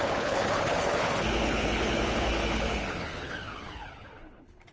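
Ninja countertop blender running at full speed, blending a smoothie. About three seconds in it is switched off, and its motor whine falls away as the blades spin down.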